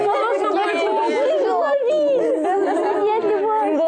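Several high voices talking and exclaiming over one another at once, with no single clear speaker.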